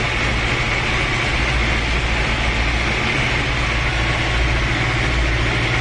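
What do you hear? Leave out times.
Ursus C-360 tractor's three-cylinder diesel engine running steadily as the tractor plows snow, heard from inside the cab.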